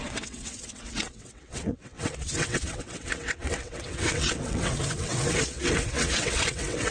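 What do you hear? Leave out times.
Small neodymium ball magnets clicking and snapping together as strands of them are laid and pressed onto stacked layers of balls.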